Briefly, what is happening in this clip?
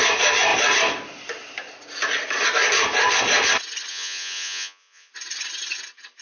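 Hand file rasping back and forth across a steel knife tang, filing in the guard shoulders flat and even against a file guide. Two runs of steady strokes with a short pause between them.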